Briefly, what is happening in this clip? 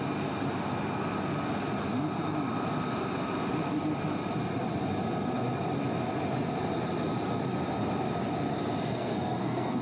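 Military aircraft engines running on the taxiway: a loud, steady noise with several constant high whining tones over it that never change.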